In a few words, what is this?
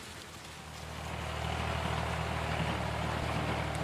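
telehandler engine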